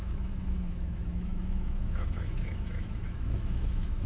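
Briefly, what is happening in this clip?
A vehicle's engine idling while stopped, heard from inside its cab as a steady low rumble, with faint voices in the background.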